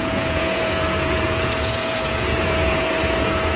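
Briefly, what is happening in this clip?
Upright vacuum cleaner running steadily with a constant motor whine as it is pushed over a hard floor, with a few small clicks and knocks along the way.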